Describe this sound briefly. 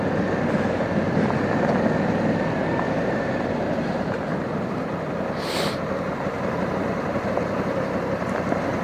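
2020 Honda Africa Twin's parallel-twin engine running steadily at low trail speed, blended with steady wind and riding noise.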